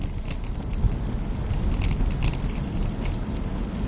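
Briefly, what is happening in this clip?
Wind rushing over an action camera's microphone on a bicycle descending at speed, with scattered sharp clicks and rattles from the bike and mount over the road surface.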